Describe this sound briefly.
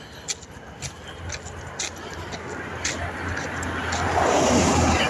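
Scattered clicks and knocks of a phone being handled while its holder moves along a street, over a low rumble.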